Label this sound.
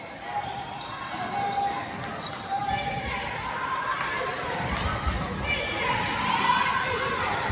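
basketball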